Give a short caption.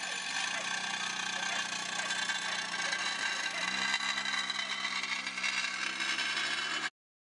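An engine running steadily under people's voices.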